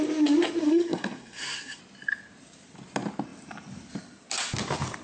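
Kitchen handling sounds: scattered clicks and knocks of plastic food containers being handled on a wooden cutting board while a lunchbox is packed.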